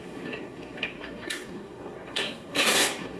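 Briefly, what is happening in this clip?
Person slurping ramen noodles and broth in repeated loud bursts.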